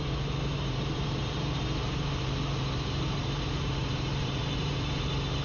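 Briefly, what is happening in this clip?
Helicopter running steadily in flight: a loud, even drone of turbine and rotor with a strong low hum.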